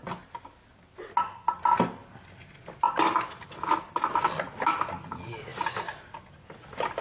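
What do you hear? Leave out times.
Metal hand tools and engine parts clicking and clinking while parts are unbolted in a car's engine bay.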